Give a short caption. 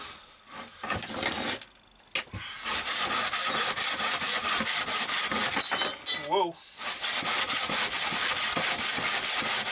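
Handsaw cutting through a thick, weathered wooden plank in rapid, even back-and-forth strokes, broken by a few short pauses.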